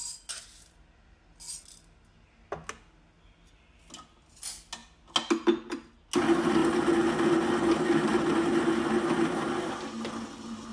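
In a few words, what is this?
coffee grinder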